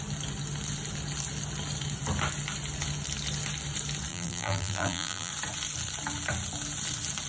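Fresh curry leaves and green chilli sizzling in hot oil with mustard seeds, the tempering (tadka) stage of the dish: a steady sizzle with occasional sharp pops.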